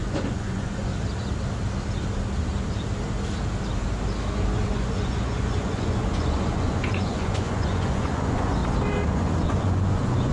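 Steady background road-traffic noise with a low hum, a vehicle engine rising in pitch near the end.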